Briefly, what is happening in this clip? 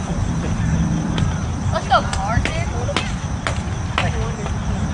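Youth baseball game sounds.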